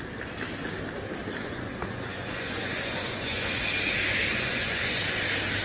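Steady low hum of an airport terminal, with a hissing rush starting about three seconds in, typical of a drinking-water refill station running water into a bottle.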